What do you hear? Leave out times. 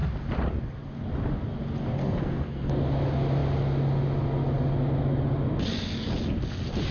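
Fishing boat's engine running with a steady hum under the hiss and splash of a deck hose spraying water across the deck.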